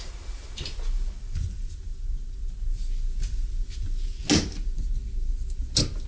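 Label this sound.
knock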